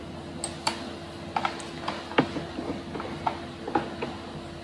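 Irregular light clicks and taps, about ten of them, over a faint steady hum.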